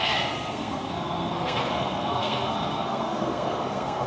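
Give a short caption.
Articulated electric trolleybus driving slowly past: a steady running noise of motor and tyres with street traffic, no engine.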